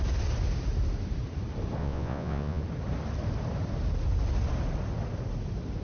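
Wind buffeting the microphone: a steady low rumble with no bird calls, swelling in gusts about half a second in and again after about four seconds.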